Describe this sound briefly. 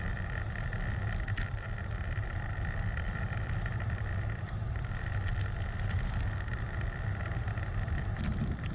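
Steady wind rush and road noise on a moving GoPro's microphone during a ride, with a few light clicks scattered through it.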